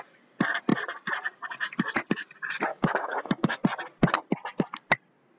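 Pen stylus writing on a tablet screen: a quick run of scratchy strokes and sharp taps as words are written by hand, stopping about five seconds in.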